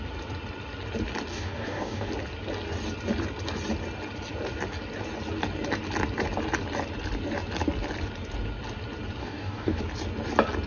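Agar-agar solution boiling in a small saucepan, bubbling steadily with many small pops, while a wooden spoon stirs it. The thickened syrup is at the stage where it runs off the spoon in a stream, the sign that it is ready.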